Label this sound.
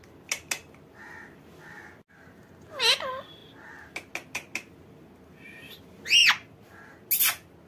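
parakeet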